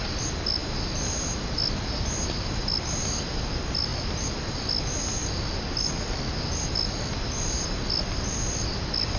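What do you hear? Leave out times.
Dense chorus of tropical forest insects.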